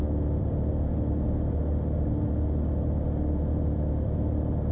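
Light aircraft's piston engine and propeller droning steadily in flight, heard from inside the cockpit, with a deep hum under a few steady higher tones.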